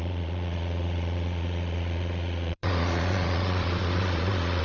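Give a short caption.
Rayco RG50 stump grinder's engine running steadily at a constant speed.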